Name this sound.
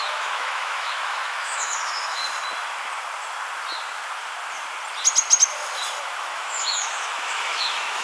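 ambient noise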